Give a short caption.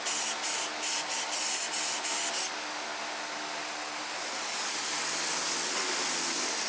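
Cordless drill spinning a wire brush wheel against rusty sheet steel, stripping off surface rust.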